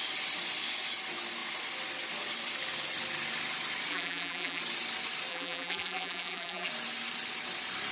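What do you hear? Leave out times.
Vacuum cleaner running, its hose drawing air through a Lego vacuum engine.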